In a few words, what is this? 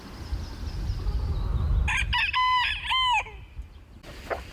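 rooster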